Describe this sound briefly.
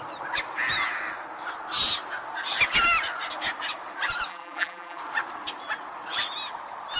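A flock of gulls calling: many short, harsh cries overlapping and coming in quick succession, over a steady background noise.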